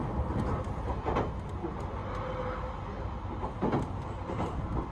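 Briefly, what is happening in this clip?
JR East E721 series electric train heard from inside the carriage, its wheels clicking over rail joints over a steady running rumble.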